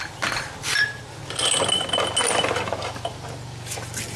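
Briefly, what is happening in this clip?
Steel bearing races and rollers clinking against each other and the tub as they are washed by hand in a plastic tub of liquid, in a string of separate small metallic clinks with some light splashing.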